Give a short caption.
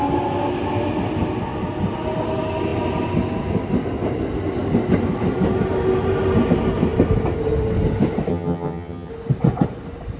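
JR West 321 series electric train pulling away: its traction motor whine climbs in pitch as a set of rising tones while it gathers speed.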